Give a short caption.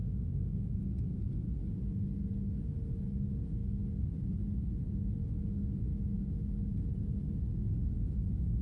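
Steady cabin rumble of a Boeing 737-700 on final approach, with its CFM56-7B engines giving a steady low hum.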